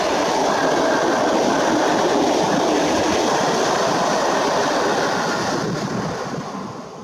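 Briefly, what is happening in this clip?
Loaded freight train of Fas side-tipping dump wagons rolling past, the wheels running over the rails.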